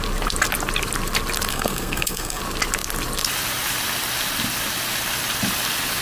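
Eggs frying on a round griddle pan, sizzling with many sharp crackling pops. About three seconds in, the sound gives way to the steadier, even sizzle of bacon strips frying.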